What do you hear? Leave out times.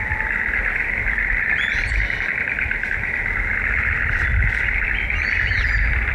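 Small songbirds giving scattered high, sweeping call notes over a steady, dense buzzing chorus of insects.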